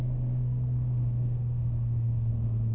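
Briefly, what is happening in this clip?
Steady low drone inside a moving Mitsubishi Lancer Ralliart's cabin: engine and road noise held at an even pace.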